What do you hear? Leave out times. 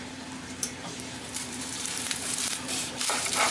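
Chef's knife slicing bell pepper and onion on a wooden cutting board: irregular knocks of the blade against the board.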